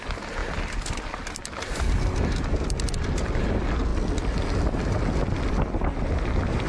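Wind buffeting the action camera's microphone while riding a mountain bike, with scattered clicks and rattles; the low rumble gets louder about one and a half seconds in.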